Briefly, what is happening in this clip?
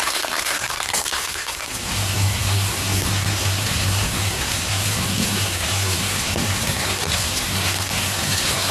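Steady rain falling, with scattered sharp drop hits.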